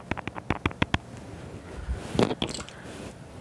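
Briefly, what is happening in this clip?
A fingertip patting concealer onto the skin around the eye.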